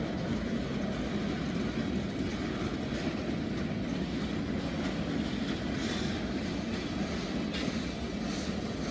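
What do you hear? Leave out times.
Freight cars of a Norfolk Southern manifest train rolling past steadily, a loud even rumble of wheels on rail.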